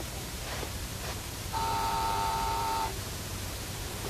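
An electric desk buzzer sounds once, about two seconds in: a steady buzz lasting just over a second, then it stops. Its likely purpose is to summon the visitor waiting outside the office.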